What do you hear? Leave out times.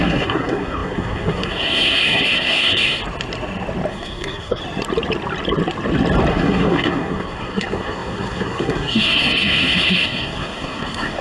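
Scuba diver breathing through a regulator.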